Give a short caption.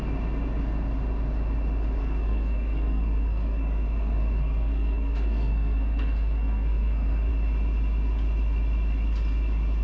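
Keifuku Electric Railroad (Randen) tram running along the track.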